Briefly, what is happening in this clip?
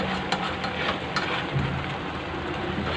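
Sweet tomato chutney sizzling and bubbling in an open nonstick frying pan, a steady hiss with a few faint clicks.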